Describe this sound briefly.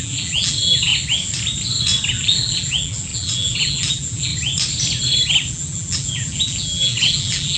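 Birds chirping in the swamp forest.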